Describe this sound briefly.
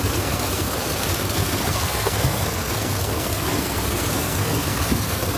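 A mass of skipjack tuna thrashing at the surface inside a purse seine net drawn up against the boat's hull, making a continuous dense splashing. A boat engine's steady low hum runs underneath.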